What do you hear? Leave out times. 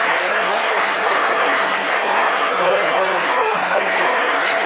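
CB radio receiving long-distance skip on channel 28.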